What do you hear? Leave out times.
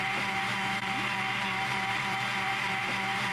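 Electric mixer grinder running steadily at speed, grinding sesame seeds with water into sesame milk in its stainless steel jar: an even motor tone over a rushing whirr.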